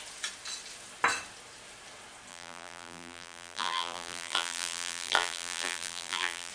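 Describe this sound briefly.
Chopped garlic and pounded chillies sizzling in hot oil in a wok, with a metal spatula scraping and clicking against the pan as they are stirred.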